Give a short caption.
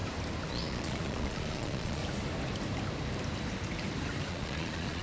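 Water running in a shallow stream over gravel.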